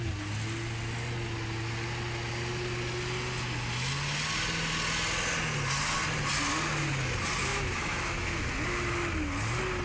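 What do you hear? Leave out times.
Engine of a log-laden six-wheel-drive truck labouring through deep mud, its pitch repeatedly sagging and picking up again under load.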